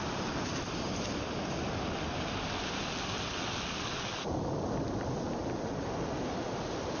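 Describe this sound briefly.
Storm surf on a pebble beach: waves breaking and foam washing up over the shingle in a continuous loud rush that swells and eases.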